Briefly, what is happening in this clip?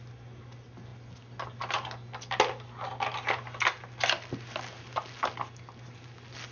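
Hard plastic layers of a Dog Tornado puzzle toy clicking and clattering as a dog noses and paws them round, in irregular flurries of quick clicks.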